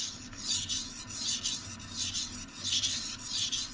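Kitchen knife blade stroked back and forth on a wet whetstone: rhythmic scraping of steel on stone, about two strokes a second.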